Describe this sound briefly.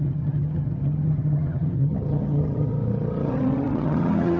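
LS1 V8 engine of an LS-swapped Mazda RX-7 FD, heard from inside the cabin at parade-lap pace.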